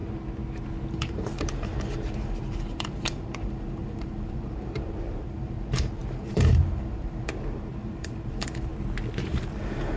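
Scattered small plastic clicks and rattles as the battery terminal block and wiring of an opened cordless impact driver are handled, with one loud knock about six and a half seconds in. A faint steady hum lies underneath.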